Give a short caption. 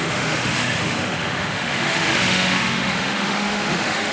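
Steady road traffic noise: passing vehicles' engines and tyres.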